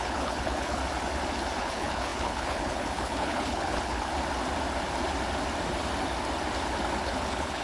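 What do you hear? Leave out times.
Shallow river flowing over rocks: a steady rush of water.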